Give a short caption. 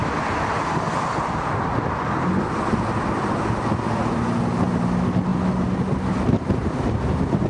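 Car driving along a road, recorded from inside a moving vehicle, with steady wind and road rush on the microphone.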